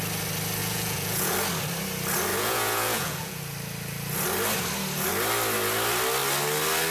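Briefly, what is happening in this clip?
2013 Peace Sports 50 scooter's 49cc 139QMB four-stroke single-cylinder engine running, its throttle blipped several times so the engine note rises and falls between spells of idle. It is running on a newly fitted replacement stator that cured its no-spark condition.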